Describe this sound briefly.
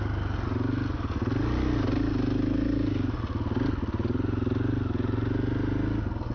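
Husqvarna FE501 single-cylinder four-stroke enduro motorcycle being ridden on a trail, its engine note rising and falling with the throttle, with a few short knocks and clatters along the way.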